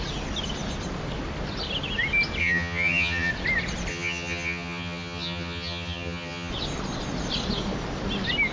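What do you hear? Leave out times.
Songbirds singing, with many short chirps and quick trills scattered throughout over a steady faint outdoor hiss.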